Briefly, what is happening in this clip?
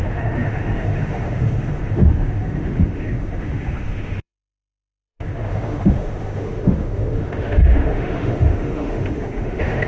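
Water gurgling over a steady low rumble, with a few soft thumps.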